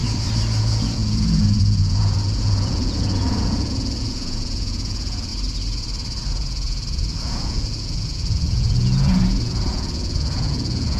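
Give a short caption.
Steady high-pitched chorus of insects, with a low rumble swelling underneath at times.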